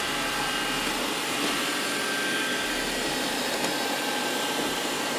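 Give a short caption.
Robot vacuum cleaner running steadily.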